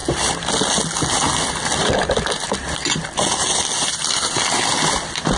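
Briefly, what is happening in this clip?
Thin plastic bag rustling and crinkling in irregular bursts as small products are put into it.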